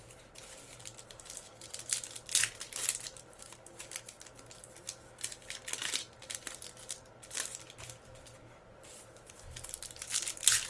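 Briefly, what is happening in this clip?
Foil trading-card pack wrappers crinkling and tearing as the packs are opened by hand, in irregular sharp crackles, over a low steady hum.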